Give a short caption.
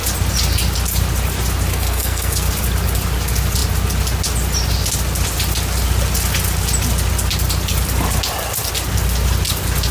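Freezing rain falling through ice-coated pine trees: a steady patter with many small sharp ticks and drips.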